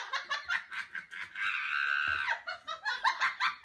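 A person laughing hard in quick breathy pulses, breaking into a long high-pitched squeal of laughter about a second long midway, then laughing on.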